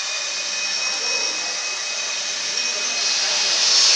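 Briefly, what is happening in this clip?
Steady workshop machine noise.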